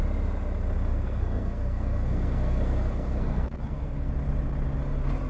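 BMW R 1250 GS Adventure's boxer-twin engine running steadily at low revs, with a brief dip in level a little past halfway.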